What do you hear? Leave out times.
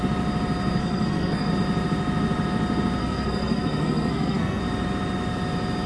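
Helicopter in flight: steady rotor noise with an even, high turbine whine.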